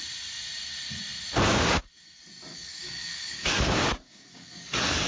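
Compressed-air blow gun hissing steadily into a freshly built 10AN stainless braided oil line, blowing out black rubber particles left from cutting and assembling the hose. Three much louder full blasts of air come about one and a half, three and a half and five seconds in, the last the longest.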